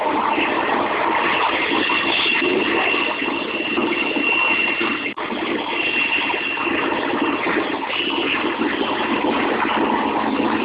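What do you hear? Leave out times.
Emergency vehicle engines running steadily, with a faint high whine that comes and goes.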